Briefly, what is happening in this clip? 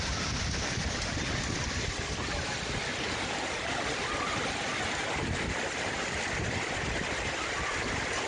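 Heavy hailstorm: hailstones and rain falling hard, a dense, steady hiss.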